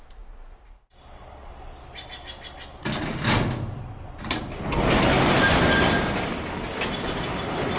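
Sectional garage door being opened: a sharp clack about three seconds in, then a loud rattling rumble lasting a couple of seconds as the panels roll up the tracks.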